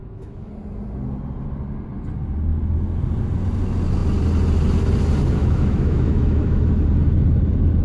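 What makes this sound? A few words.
car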